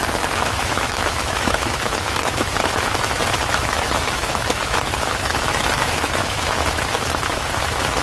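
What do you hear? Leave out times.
Steady rain falling, with many individual drops ticking close by.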